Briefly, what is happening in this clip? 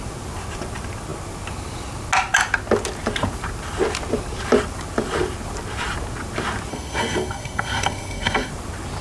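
Allen (hex) key working a screw loose in a hoverboard's metal frame, with small metal parts handled.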